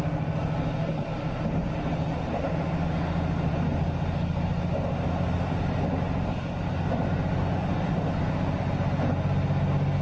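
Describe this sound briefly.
Train running along the line: a steady low engine drone under wheel-and-rail running noise.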